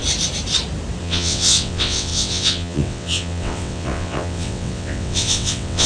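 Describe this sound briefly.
Pastel pencil scratching across Pastelmat paper in short, quick shading strokes.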